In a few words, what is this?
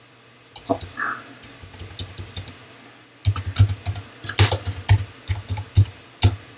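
keyboard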